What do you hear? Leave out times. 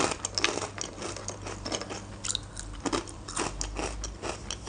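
Close-up crunching of dry bread croutons (sukhariki) being bitten and chewed: a run of sharp, irregular crunches.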